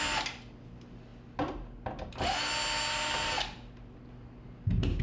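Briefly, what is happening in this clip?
Cordless drill backing screws out of a refrigerator's rear drain cover.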